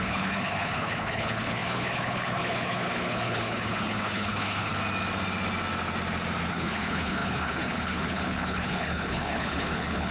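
Same Antares 110 tractor's diesel engine running hard under load, pulling a weight-transfer sled. The sound is loud and steady, and its pitch sags and recovers slightly as it goes.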